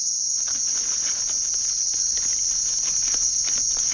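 Steady, high-pitched chirring of night insects in tropical forest, a continuous cricket chorus. From about half a second in, faint scattered ticks and rustles join it.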